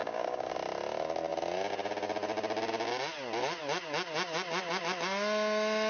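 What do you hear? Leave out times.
Boston Dynamics AlphaDog four-legged robot's onboard engine starting up.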